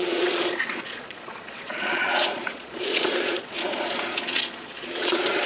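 Spoon scraping the pulp out of a halved lime over a bowl, a series of soft wet scrapes about one a second.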